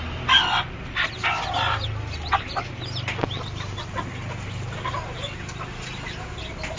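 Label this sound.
chicken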